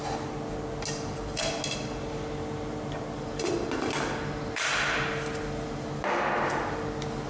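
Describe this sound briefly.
Hard plastic parts of a mini food chopper (clear polypropylene bowl, blade unit and motor housing) being handled, set down and fitted together: scattered knocks and clicks.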